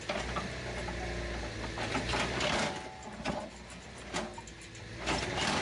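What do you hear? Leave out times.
Mini excavator's diesel engine running steadily.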